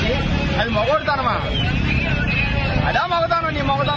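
Street traffic: motorcycle, scooter and auto-rickshaw engines running and passing, a steady low rumble that is louder through the middle, under a man's voice.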